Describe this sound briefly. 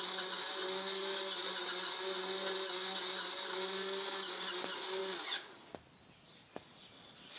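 Small electric motor of a homemade plastic-owl bird scarer whirring steadily with a regular pulse as it swings the feathered stick arms.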